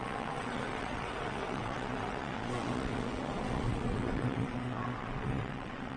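City street traffic: motor vehicles running past, with a steady low engine drone through the middle.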